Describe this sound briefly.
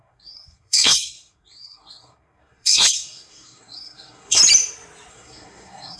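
Lovebird calling.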